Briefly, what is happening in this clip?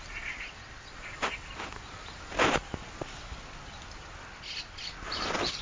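Steady high-pitched buzzing of insects.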